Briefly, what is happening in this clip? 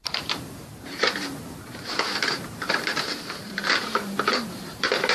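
Thick cardboard picture cards being shuffled and set down in a cardboard box.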